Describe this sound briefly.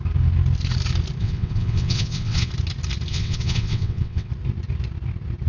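Steady low background rumble.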